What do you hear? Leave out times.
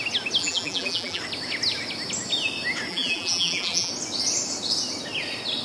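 Ambience of many songbirds chirping, in quick series of short falling high notes, over a steady high insect trill and a faint low hum.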